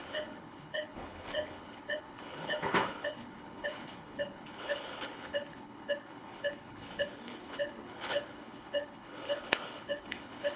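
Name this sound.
patient monitor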